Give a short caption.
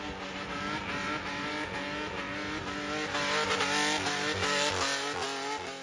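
Nissan 4x4 drifting: the engine revs up and down hard over the continuous screech of sliding tyres.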